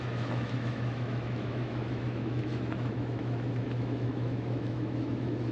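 Steady low machine hum under a constant rush of background noise, picked up by a camera's built-in microphone.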